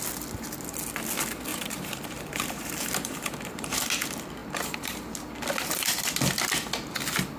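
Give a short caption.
Clear plastic wrapping crinkling and rustling as a small item is unwrapped by hand.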